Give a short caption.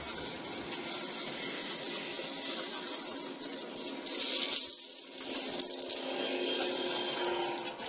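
Aerosol can of Rust-Oleum automotive enamel clear coat spraying, a hiss in a series of bursts with many brief breaks.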